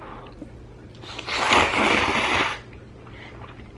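A long, noisy slurp of spicy stir-fried chewy noodles, starting just over a second in and lasting about a second and a half.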